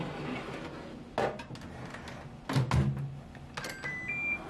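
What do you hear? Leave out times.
Glass loaf dish and oven tray knocking and clacking as they are slid into a countertop oven and the door is shut.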